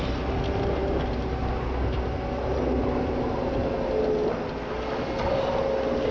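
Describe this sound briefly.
Loader engine running under load while pushing snow with a front plow blade, its pitch rising and falling as the revs change.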